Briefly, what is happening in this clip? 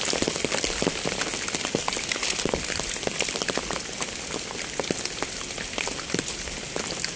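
Rain falling.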